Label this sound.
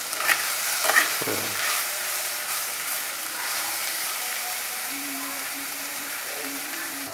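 frying onions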